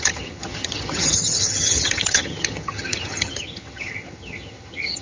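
Spinning fishing reel working through a cast and retrieve: a sharp click, a brief hiss of line, a quick pair of sharp clicks about two seconds in, then faint clicking of the reel as it is cranked.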